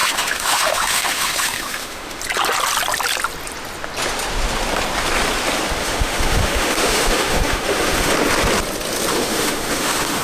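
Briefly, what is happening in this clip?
Water trickling and sloshing, with scattered clicks and knocks that come and go in stretches.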